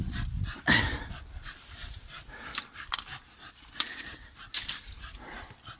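Hunting dogs panting while they worry a killed badger, with scuffling over leaves and stone and a few sharp clicks and knocks.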